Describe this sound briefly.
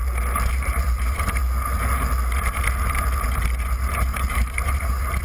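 Steady, loud rumble of wind buffeting and trail vibration picked up by a bike-mounted camera while a mountain bike rides down a snowy trail.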